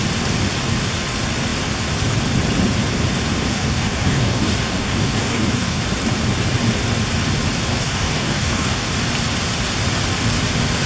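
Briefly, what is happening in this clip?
Steady rain falling on a garden, with a continuous low rumble of thunder underneath.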